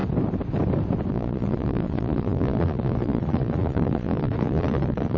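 Steady, loud rushing noise inside the cabin of a 2006 BMW E46 M3 at track speed: the car's inline-six engine, tyre and road noise and wind all blurred together, with wind buffeting the microphone.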